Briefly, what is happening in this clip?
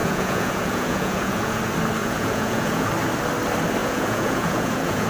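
Shallow river water rushing and swirling steadily around rocks.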